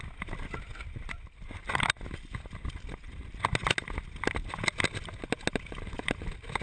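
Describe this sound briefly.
Mountain bike riding fast downhill on a rough dirt trail: a steady rumble of tyres and wind on the microphone, broken by frequent sharp clatters and knocks as the bike bounces over stones and roots.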